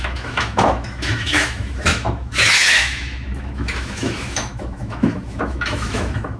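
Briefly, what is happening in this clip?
Handling noise from stereo binocular microscopes being picked up, set down and adjusted on a table. There are scattered knocks and clicks of the heads and stands, and a number of short bursts of rubbing noise.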